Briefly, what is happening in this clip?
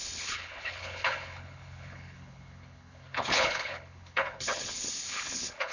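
Paint spray gun hissing as paint is sprayed onto a wall.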